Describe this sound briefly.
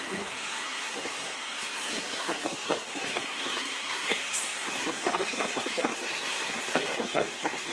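Double-stack intermodal container train of loaded well cars rolling past steadily.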